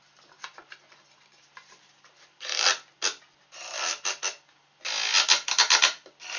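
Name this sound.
power drill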